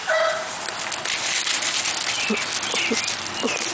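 Golden retriever puppies scrabbling in the netting of a soccer goal, with a short whine just after the start and a few brief yips in the second half.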